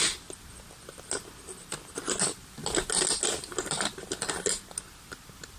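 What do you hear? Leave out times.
A Lego Technic differential's plastic bevel gears and parts clicking and rattling as the model is handled and turned by hand, in irregular bursts of small clicks.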